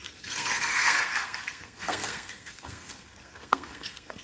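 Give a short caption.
Footsteps scuffing and crunching over loose concrete rubble and grit, with a few sharp knocks of feet or debris striking concrete.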